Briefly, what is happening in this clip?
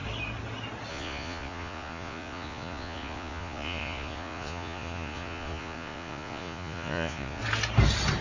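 Car engine idling, a steady low hum throughout.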